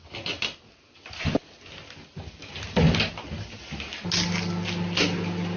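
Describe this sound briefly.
Wooden sticks knocking and rubbing together while string is wound and tied around their tops to lash a teepee frame: irregular clicks and knocks.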